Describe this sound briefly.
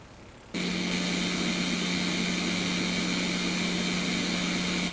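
A burst disc on a hot water pressure washer's heating coil venting pressurised steam and water as a steady rushing hiss with a low hum.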